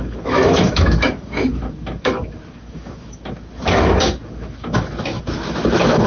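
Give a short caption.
A drawer being slid open and shut with things handled inside it.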